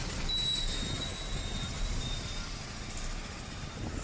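Road and engine noise of a vehicle driving through town traffic: a steady low rumble. A faint, thin high-pitched tone runs through the first couple of seconds.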